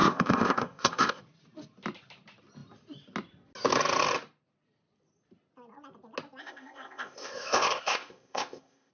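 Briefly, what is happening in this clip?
Cordless drill/driver running in several short bursts to drive screws into a wooden cabinet, with knocks and clicks of wood and hardware being handled between the bursts.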